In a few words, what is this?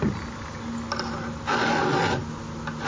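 chainsaw file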